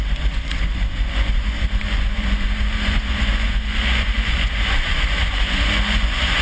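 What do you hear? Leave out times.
Toyota RAV4's turbocharged 3S-GTE engine running hard at speed, faint under a steady wind rumble on the microphone and a loud hiss of tyres spraying water and slush off the ice.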